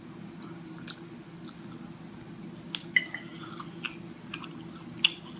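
Close-up chewing and small mouth sounds of someone eating, with a few sharp clicks of a fork against a china plate, over a steady low hum.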